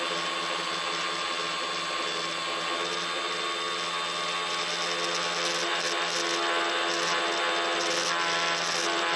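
Electric motors and propellers of a radio-controlled tricopter running steadily in flight, a constant high whine with a buzz, heard through the phone mounted on the craft. It grows a little louder in the second half.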